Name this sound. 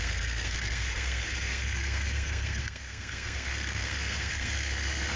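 kart engine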